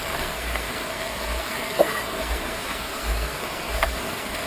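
Wind buffeting the microphone in repeated low rumbling gusts over a faint steady hiss, with a few small clicks and knocks, one sharper tick about two seconds in.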